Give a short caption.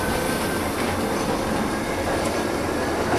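Monte Generoso rack railway train running, heard from inside the car.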